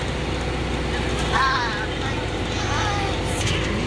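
Car engine idling, a steady low hum heard from inside the cabin, with faint voices over it.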